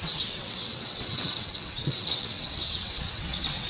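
Outdoor forest ambience: a steady run of high chirping calls from small animals, over a low rumble, with a single soft knock about halfway through.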